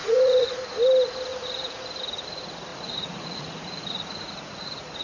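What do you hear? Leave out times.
Night ambience.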